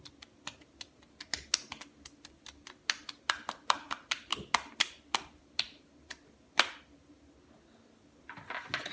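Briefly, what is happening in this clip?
Open hands slapping bare cheeks over and over.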